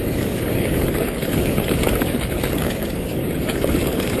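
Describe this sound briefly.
Giant Glory downhill mountain bike speeding down a dirt trail: a steady muffled rumble of wind and tyres on loose dirt, with the bike rattling and a few sharp knocks from trail impacts or chain slap, heard through a helmet-mounted GoPro.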